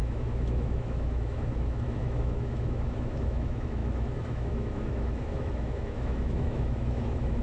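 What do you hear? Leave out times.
Diesel truck's engine and road noise heard inside the cab as it drives at highway speed: a steady, unchanging drone.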